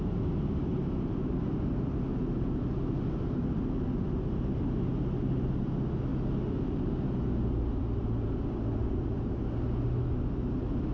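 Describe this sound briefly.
Cessna 150's four-cylinder Continental O-200 engine and propeller droning steadily in flight, heard inside the small cabin, with air noise around the airframe.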